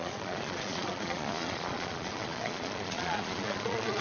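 Steady rushing outdoor noise with faint voices of people talking, a little clearer about three seconds in.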